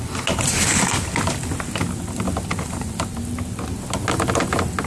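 Small clicks and scraping of a wire being jammed into the pin of a plastic electrical connector. A few sharp clicks with a short scrape come about a second in, and a patter of little ticks follows near the end.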